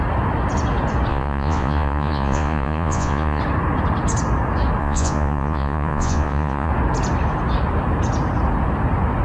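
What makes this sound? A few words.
bird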